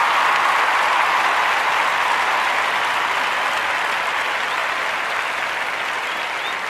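Crowd applauding: a steady, dense wash of clapping that slowly fades.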